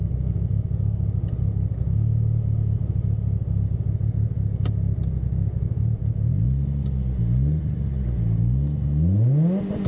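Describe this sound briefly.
Turbocharged 2.0-litre four-cylinder of a tuned Mitsubishi Lancer Evo IV heard from inside the cabin: a steady low drone at light throttle, a couple of short blips.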